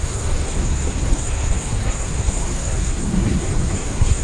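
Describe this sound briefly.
Outdoor insect chorus: a steady high drone throughout.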